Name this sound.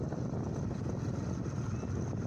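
motorcycle ride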